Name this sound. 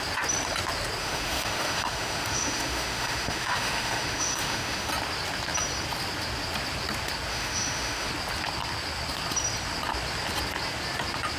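insects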